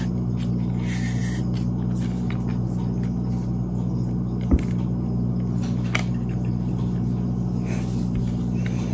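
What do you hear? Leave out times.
Folded mini tripod being handled, its plastic parts giving scattered light clicks and taps.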